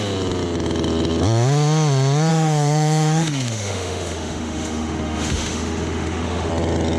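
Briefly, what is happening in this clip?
Petrol chainsaw cutting through a tree limb.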